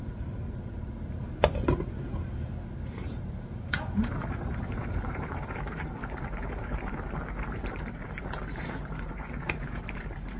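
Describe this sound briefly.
A steel pan of soy-sauce braise with quail eggs simmering with a steady hiss, with a couple of sharp knocks as the eggs go in and a wooden spoon stirs.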